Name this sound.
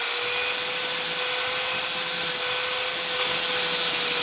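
angle grinder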